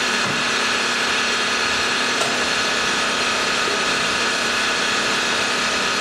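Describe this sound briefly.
Milling machine spindle running with a chamfer mill cutting a bevel along the edges of a metal part. It makes a steady machine sound with several high held tones, at an even level throughout.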